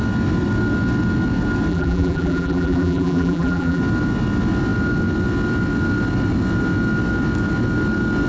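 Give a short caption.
Boeing 767-300's Rolls-Royce RB211 jet engines at takeoff thrust, heard from inside the cabin during the takeoff roll: a loud, steady deep rumble with a steady high whine over it.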